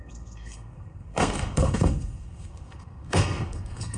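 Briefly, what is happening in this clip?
An axe splitting firewood on a chopping stump.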